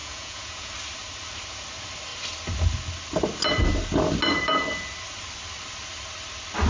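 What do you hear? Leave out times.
Diced apples cooking gently in a frying pan on low heat, a soft steady sizzle.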